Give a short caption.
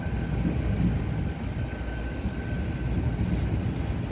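Two coupled Arriva Stadler FLIRT multiple units passing empty, with a steady low rumble of wheels on track.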